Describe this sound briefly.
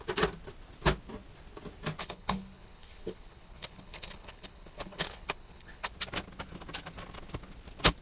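Clicks, clinks and rattles of metal parts and cables handled inside an emptied aluminium Power Mac G5 case as the wiring harness and a metal drive cage are pulled out.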